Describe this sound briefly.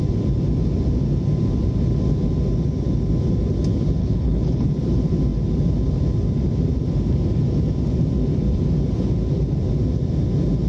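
Steady cabin noise inside an Airbus A321neo airliner in flight: a low, even rumble of the engines and airflow, with a faint steady whine above it.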